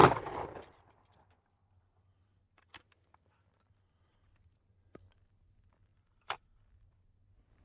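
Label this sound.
shotgun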